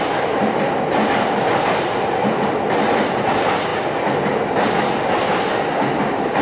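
Electric commuter train running along the tracks, a steady rumble with wheel clatter over rail joints about every second and a half.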